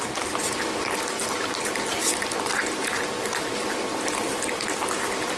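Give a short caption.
Two cats eating wet cat food from glass bowls: faint, irregular chewing and licking clicks.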